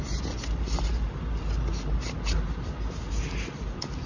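A cloth wiping and rubbing a plastic air filter frame, with a few light clicks as the frame is handled, over a low steady rumble.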